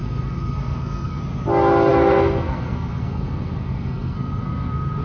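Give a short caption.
Florida East Coast freight locomotive's air horn sounding for a grade crossing as the train approaches.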